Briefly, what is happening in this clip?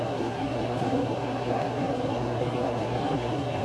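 Ransome 200P welding positioner's 5 hp electric tilt drive running, a steady gear-motor hum as the table tilts forward.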